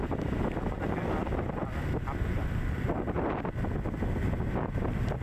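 Wind buffeting the microphone of a moving motorcycle: a loud, steady, fluttering rumble, with the hiss of tyres on wet asphalt under it.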